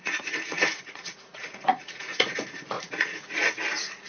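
Irregular metallic clinks and clatter of lug nuts and a socket being handled as a car wheel is taken off its hub.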